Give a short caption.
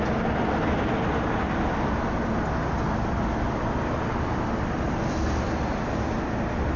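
Boeing 747-8F's four GEnx turbofans at takeoff thrust, a steady jet roar through the takeoff roll and climb-out.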